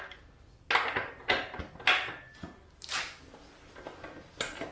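Ratchet wrench with a 27 mm socket running off the loosened rear axle nut of a motorcycle: a series of sharp metallic clicks, irregularly spaced, about one or two a second, with a few fainter clinks between.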